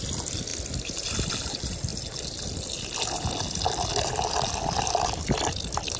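A stream of water poured into a copper pot of lamb pieces frying in oil, splashing steadily into the pot. The pouring stops near the end.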